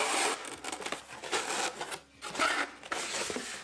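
Corrugated cardboard box being opened by hand: flaps and a cardboard insert scraping and rubbing against each other in several short bursts, with a brief pause about halfway through.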